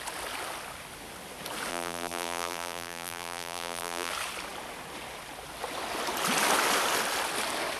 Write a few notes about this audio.
The sound of the sea in the morning recorded with Zoom H2n